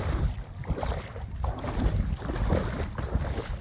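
Wind buffeting the microphone in a steady low rumble, with kayak paddle blades dipping and splashing in the water at a steady stroke rhythm.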